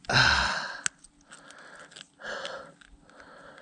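A person breathing out hard in four short, noisy puffs close to the microphone, the first the loudest, with a sharp click about a second in.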